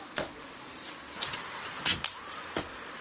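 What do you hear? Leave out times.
Steady high chirring of insects in grass, with scattered sharp footfalls and thuds of feet landing.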